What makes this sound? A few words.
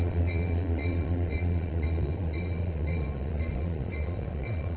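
diesel locomotive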